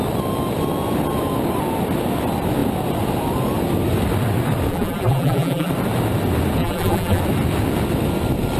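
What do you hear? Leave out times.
Loud, steady wind rush over the microphone of a camera on an electric hang glider in flight, swelling a little now and then as the glider circles. A faint thin tone near 1 kHz drifts slowly up and down beneath it.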